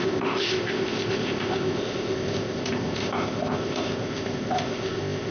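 Wooden spoons tapping and scraping against a pot as pastries are dipped in hot honey: a few light, irregular clicks over a steady faint hum.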